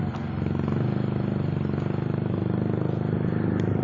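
Motorcycle engine running steadily while riding, with a fast even pulse and a steady pitch. One short click near the end.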